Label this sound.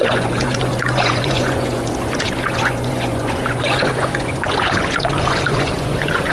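kayak paddle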